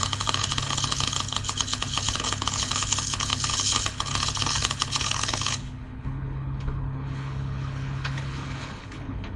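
Electric arc welding: a continuous crackling arc for about six seconds that cuts off suddenly, over a steady low hum.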